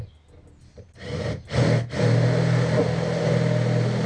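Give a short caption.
Cordless drill with a 10 mm bit drilling a hole through a fridge's cabinet wall: a few short trigger blips.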